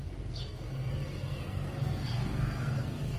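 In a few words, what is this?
cat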